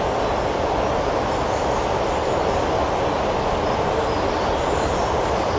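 Steady outdoor rushing noise at an even level, with a few faint high bird chirps over it.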